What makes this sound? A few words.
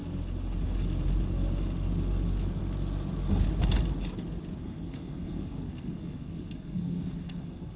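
car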